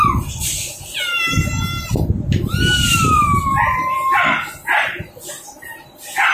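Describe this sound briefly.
A cat meowing repeatedly: several drawn-out meows, the longest slowly falling in pitch.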